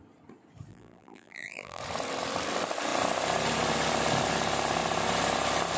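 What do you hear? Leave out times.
Sewing machine running at high speed while stitching free-motion embroidery through fabric held in a hoop.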